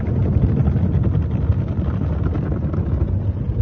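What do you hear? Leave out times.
Automatic car wash spraying water and soap over a car, heard from inside the cabin.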